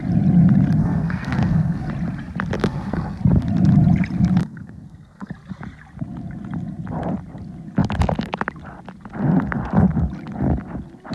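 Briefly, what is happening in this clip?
Muffled underwater sound from a submerged camera: low rumbling and gurgling of water moving around it.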